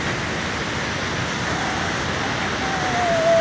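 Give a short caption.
Hattebergfossen waterfall rushing in heavy flow, swollen by rain and snowmelt: a steady even roar of falling water.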